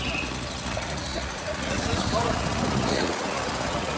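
A car engine running with a low, steady rumble that grows louder about halfway through, with people talking faintly in the background.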